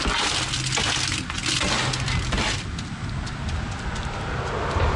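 Concrete mix pouring out of a plastic wheelbarrow into a cardboard sonotube footing form: a gritty, rattling pour with many small knocks for the first few seconds. It then turns quieter, with one dull thump near the end.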